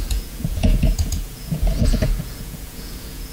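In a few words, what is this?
computer mouse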